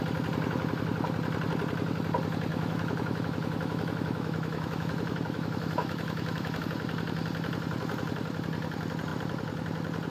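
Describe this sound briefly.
Two-wheel hand tractor engine running steadily, growing gradually fainter as the tractor moves away.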